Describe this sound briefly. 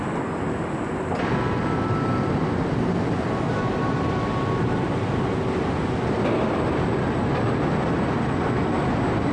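Steady factory-floor noise of a truck assembly line: a dense hum and hiss of machinery whose character changes abruptly several times.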